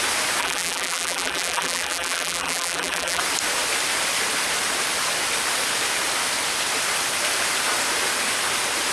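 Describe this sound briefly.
Steady rushing noise of running water, like a waterfall or stream.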